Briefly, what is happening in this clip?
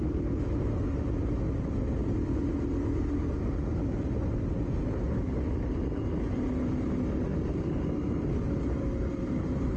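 Zongshen RX3 motorcycle's single-cylinder engine running under way, mixed with wind and road noise on the bike-mounted camera's microphone.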